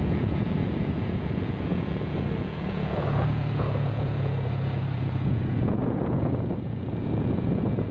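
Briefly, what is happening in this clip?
Motorcycle engine running under way, heard from the pillion seat, with heavy wind noise on the microphone.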